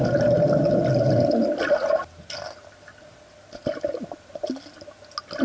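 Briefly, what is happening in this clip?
Water rushing and bubbling as heard underwater in a swimming pool, stirred by a swimmer moving close to the camera.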